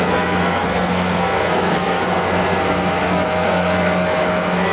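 Engine of a 26-foot Rosborough cabin boat running steadily under way, a constant low hum with a rushing noise over it, heard from inside the cabin.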